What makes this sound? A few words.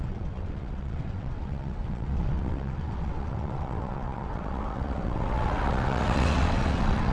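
car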